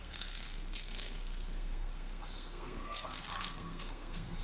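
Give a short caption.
A sparrow pecking at wheat grains in a wooden feeder.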